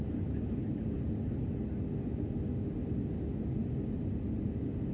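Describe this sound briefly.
Airliner cabin noise on approach: a steady low rumble of the jet engines and airflow heard from a passenger seat, with a faint steady hum over it.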